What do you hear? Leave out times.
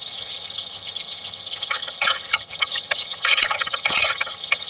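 Underwater ambience: a steady fine crackling hiss like frying fat.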